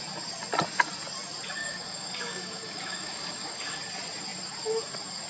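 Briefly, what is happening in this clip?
Steady high-pitched drone of forest insects, two unbroken tones held throughout.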